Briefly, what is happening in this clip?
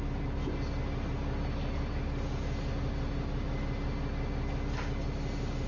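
Alexander Dennis Enviro400MMC double-decker bus heard from inside the passenger saloon.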